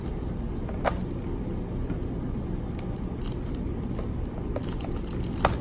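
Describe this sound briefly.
Fingers working at a small clear plastic battery blister pack: faint plastic crinkling.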